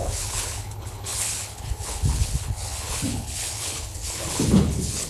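Irregular scraping and rubbing, with a sharp knock near the end.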